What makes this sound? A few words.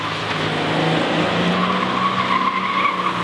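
tire squeal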